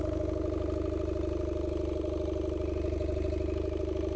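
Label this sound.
outboard motor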